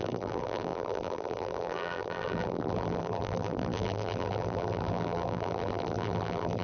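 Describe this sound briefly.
Golf cart driving along a road.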